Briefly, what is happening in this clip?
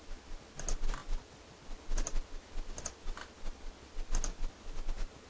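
Computer keyboard typing and mouse clicks: short, irregular clicks while a web form is filled in and submitted.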